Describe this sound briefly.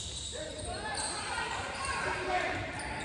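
Basketball game in an echoing gymnasium: a ball bouncing on the hardwood court amid voices of players and spectators.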